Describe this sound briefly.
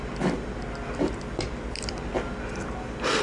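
Small plastic construction-toy bricks being handled and pressed together: scattered faint clicks and ticks.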